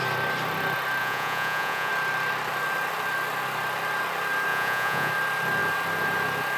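Old Russian-made home movie projector running, its motor giving a steady high whine over the even whir of the film mechanism.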